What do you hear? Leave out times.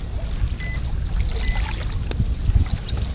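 Wind buffeting the microphone over open water, with choppy waves slapping and splashing against a kayak's hull.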